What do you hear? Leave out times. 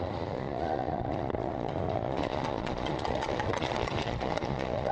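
Steady rushing, rumbling noise from a body-worn camera as the player moves fast with his gear, with faint scattered clicks of airsoft gunfire in the arena.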